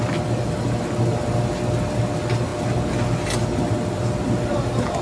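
A steady low mechanical hum with a faint steady tone above it, and a few light clicks.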